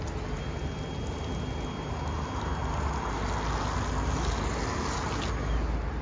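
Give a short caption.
Water spraying onto a car's painted bonnet.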